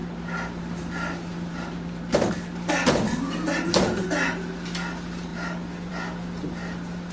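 Three or four sharp knocks close together around the middle, with a few sliding tones among them, over a steady hum and a soft regular ticking.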